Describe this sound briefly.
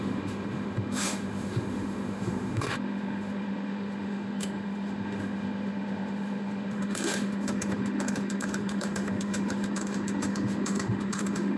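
Light metallic clicks and clinks of a wrench and metal parts as a twin-cylinder air compressor pump is put back together.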